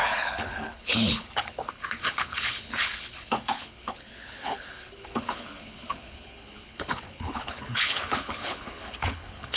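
Irregular clicks and knocks of things being moved about. There is a rustle at the start and the loudest knock comes about a second in.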